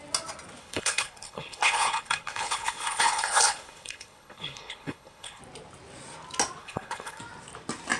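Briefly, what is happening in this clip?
Eating by hand from a steel plate: fingers mixing rice against the metal, giving several sharp clicks and short scraping rustles, with chewing between them.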